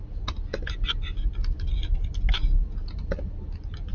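Computer keyboard being typed on slowly: irregular, separate keystroke clicks.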